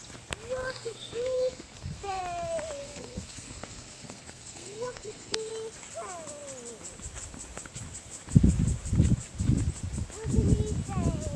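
A toddler's wordless babbling: short high calls, several of them sliding down in pitch. Low thumps come in during the last few seconds.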